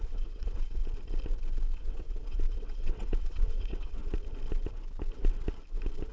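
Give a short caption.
Mountain bike rolling over a loose gravel track: a dense, irregular rattle and crunch of tyres on stones and the bike-mounted camera shaking, over a steady low rumble.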